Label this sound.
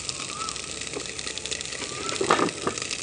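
bird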